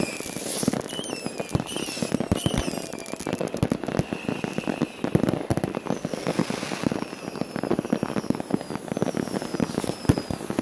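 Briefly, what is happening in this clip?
Many fireworks going off together: dense crackling and bangs with a steady hiss, and repeated short falling whistles from whistling fireworks.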